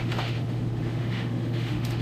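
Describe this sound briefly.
Handling noise from a neoprene stock guard and foam cheek pad being worked onto a rifle buttstock: soft rustling with scattered light clicks, over a steady low hum.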